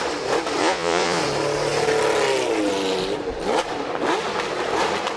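Formula One car engines running at low speed on the starting grid and being blipped, their pitch rising and falling.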